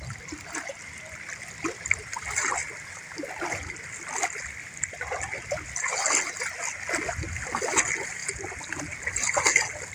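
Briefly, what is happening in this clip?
Feet wading through shallow seawater, with irregular splashes and sloshing from steady walking steps.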